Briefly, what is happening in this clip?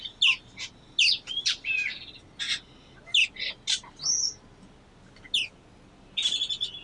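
Small songbirds, silver-eared mesias and red-billed leiothrix, chirping and twittering in quick runs of high, short notes with brief pauses.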